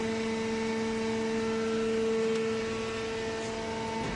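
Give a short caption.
Hydraulic baler's power unit, an electric motor driving the hydraulic pump, running steadily with a constant pitched hum and its overtones.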